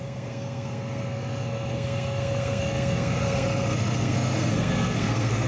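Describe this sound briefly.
Freight train passing.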